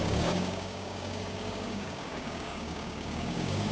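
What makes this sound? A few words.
engine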